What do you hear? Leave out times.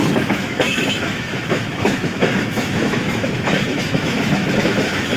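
Passenger train running along the track, a steady rumble with the clickety-clack of wheels over rail joints, heard from beside an open coach window.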